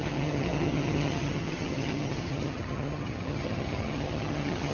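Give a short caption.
Sea surf washing and breaking against a rocky shore in slow swells, with wind buffeting the microphone.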